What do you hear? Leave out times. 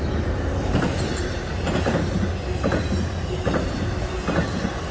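BNSF intermodal freight train's double-stack container cars and trailer cars passing at speed. A steady low rumble of steel wheels on rail runs throughout, with repeated clicks as the wheels cross rail joints.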